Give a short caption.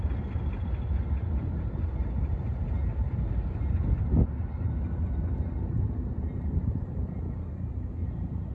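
A train rolling past, its cars giving a steady low rumble.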